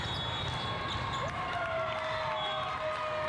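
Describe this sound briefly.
Busy indoor volleyball tournament hall: a constant din of many voices with the smack and bounce of volleyballs across the courts.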